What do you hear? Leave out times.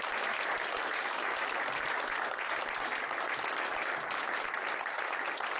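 A roomful of people clapping: a steady round of applause that slowly tapers off.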